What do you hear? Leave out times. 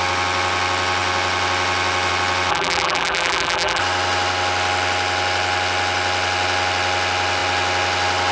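A Bosch test bench drives a Bosch H-series inline diesel injection pump under test. It makes a steady machine hum of several steady tones.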